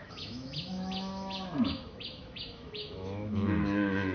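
A farm animal calls twice in long, low calls, the second rising and then falling in pitch. Under them a bird repeats a short, high chirp about three times a second.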